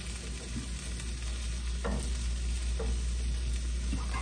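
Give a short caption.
Silicone-tipped tongs scraping and tapping in a hot nonstick frying pan as chicken and garlic are picked out, giving a few short separate knocks and clicks, with a faint sizzle from the pan.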